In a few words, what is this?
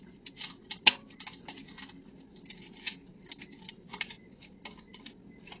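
bolt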